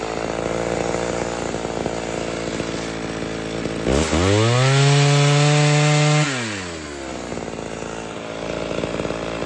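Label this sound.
chainsaw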